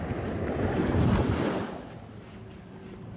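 Small waves lapping and washing up a sandy shore at the water's edge, with wind on the microphone. The wash swells about half a second in, then dies down to a softer lapping.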